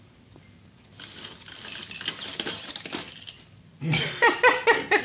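A 3D-printed cat feeder's servo-driven worm drive turns for about two seconds, dropping dry kibble that rattles and clicks into a plastic bowl. About three and a half seconds in comes a louder run of short, evenly spaced voice-like pulses.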